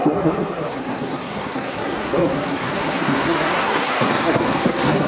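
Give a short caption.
Heavy rain pouring down in a severe thunderstorm, with thunder rumbling beneath it, steady throughout.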